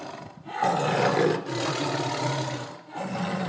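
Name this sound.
big cat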